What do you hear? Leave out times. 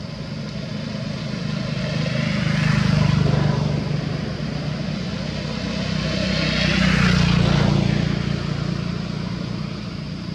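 Two motor vehicles pass by one after the other.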